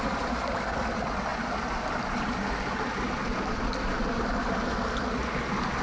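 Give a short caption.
Steady electrical buzzing hum of an electrofishing shocker running while its electrode rod is worked in the water.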